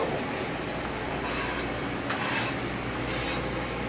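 Steady fan hum with a low drone, the running ventilation noise of a commercial kitchen, with a faint click a little after two seconds in.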